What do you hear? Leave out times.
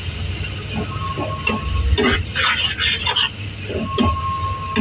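A slotted metal spatula scraping and knocking against a kadai while stirring a thick frying onion-tomato masala, in an irregular run of quick scrapes and clicks.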